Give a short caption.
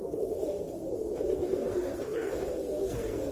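Alföldi-Körösi tumbler pigeons cooing, many birds overlapping in a continuous low chorus.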